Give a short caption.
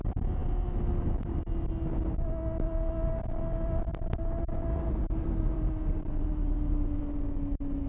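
Kawasaki Ninja ZX-25R's 250 cc inline-four engine on the move.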